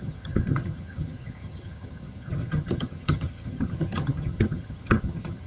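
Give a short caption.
Typing on a computer keyboard.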